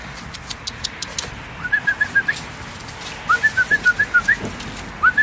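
Three quick runs of short, clear whistled notes, each run six to eight notes long, with pauses of about a second between runs.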